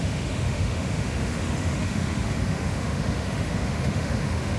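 Floodwater rushing past in a torrent: a steady, dense rush of water, heaviest in the low end.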